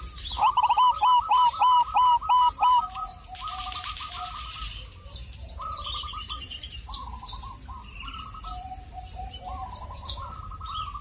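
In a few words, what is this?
dove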